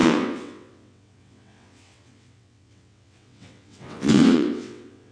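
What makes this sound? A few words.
mat thud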